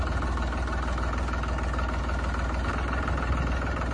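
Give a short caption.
Engine idling steadily and evenly, with a strong low hum and no change in speed.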